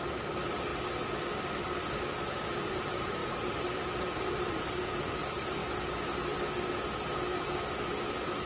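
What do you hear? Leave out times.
Steady whir of equipment-room cooling fans and air conditioning, a constant rushing noise with a steady high hum running through it.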